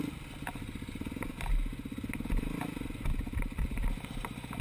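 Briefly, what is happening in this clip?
Four-stroke dirt bike engine running at low speed, its note rising and falling with the throttle over a rocky trail.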